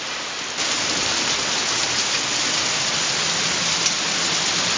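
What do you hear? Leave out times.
Heavy thunderstorm rain, a steady hiss of downpour.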